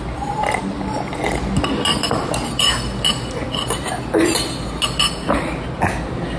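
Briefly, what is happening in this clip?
Metal spoon clinking against a ceramic cereal bowl.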